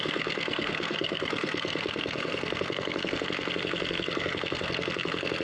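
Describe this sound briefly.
Two-cylinder Kubota diesel engine running steadily, with a rapid, even firing beat.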